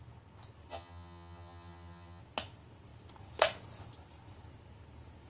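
Sharp snaps and cracks of a Kinder Surprise egg being opened: four separate clicks with a few fainter ones between them, the loudest about three seconds in.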